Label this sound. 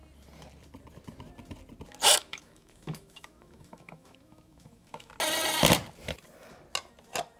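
impact driver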